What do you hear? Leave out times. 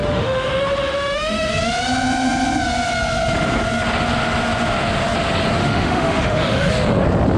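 Armattan Marmotte FPV quadcopter's brushless motors and propellers heard from the onboard camera: a whine whose pitch rises and falls with the throttle, over rushing air noise.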